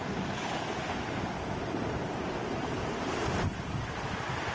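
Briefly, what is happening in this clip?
Road and engine rumble inside a moving car.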